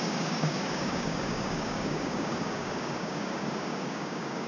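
Rushing water of a small rocky mountain stream: a steady, even noise.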